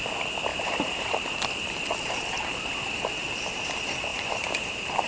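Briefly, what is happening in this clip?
Crickets and other insects calling steadily in an evening chorus, a high, even drone.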